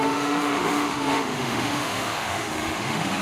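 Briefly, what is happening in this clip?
Demolition-derby pickup truck engines revving, their pitch sweeping up and falling back again and again, over a loud steady din.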